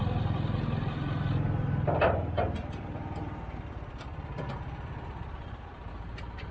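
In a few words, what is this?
engine, ratchet strap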